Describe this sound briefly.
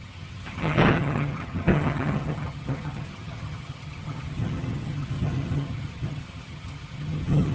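Thunderstorm with steady rain.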